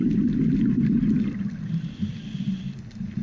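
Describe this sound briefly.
Scuba diver breathing through a regulator: a short hiss of inhalation.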